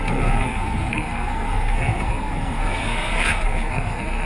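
Steady low engine rumble on a ferry's car deck, with a brief hiss about three and a half seconds in.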